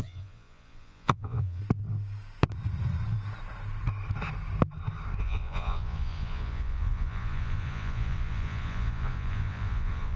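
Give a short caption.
Mini Cooper S 1.6-litre four-cylinder engine running steadily as the car drives, heard through a camera mounted on the outside of the body.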